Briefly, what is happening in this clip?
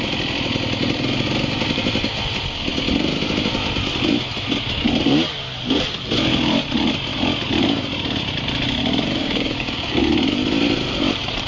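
Enduro dirt bike engine running at low to middling revs, the throttle opening and closing as the bike picks its way along a rocky streambed, with frequent knocks from stones and the bike jolting over them.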